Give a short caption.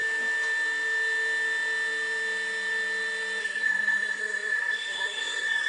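Electric hydraulic pump motor of a CJ Autos CJ07 two-post car lift running with a steady whine.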